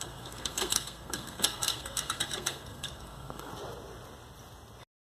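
A quick, irregular run of sharp clicks and taps lasting about two seconds, over a faint steady hiss; the sound cuts off abruptly near the end.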